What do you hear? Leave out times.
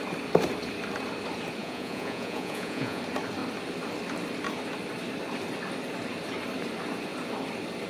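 Ragdoll kittens scrabbling on a plastic toy car: scattered light clicks and taps.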